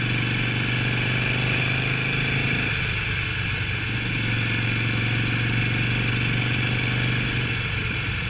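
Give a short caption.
Harley-Davidson Sportster Forty-Eight's air-cooled V-twin running steadily under way, heard from the rider's seat. The engine note changes briefly a few times as the throttle is worked through the bends.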